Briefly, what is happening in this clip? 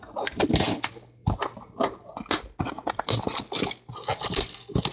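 Hands handling shrink-wrapped trading card boxes: irregular crinkling and tearing of plastic wrap, rustling cardboard and light thunks as boxes are moved and set down.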